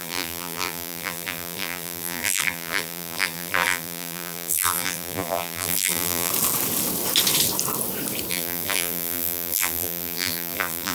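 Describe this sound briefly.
Close-miked biting and chewing of a chocolate cream puff with a crisp, crumbly crust: irregular sharp crunches and crackles, with softer chewing in between.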